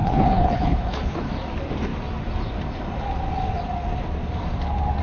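Emergency vehicle siren: a single tone that sags slightly in pitch, fades and returns several times, over a steady low rumble of street traffic.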